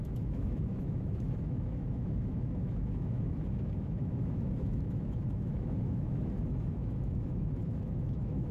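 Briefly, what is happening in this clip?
Jet airliner's cabin noise during the landing rollout, with the spoilers deployed.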